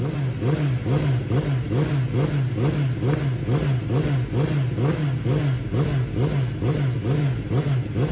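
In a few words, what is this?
motorcycle engine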